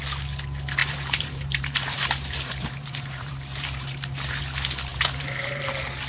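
Doberman digging and nosing in a mud puddle: irregular wet scrapes and splashes of mud.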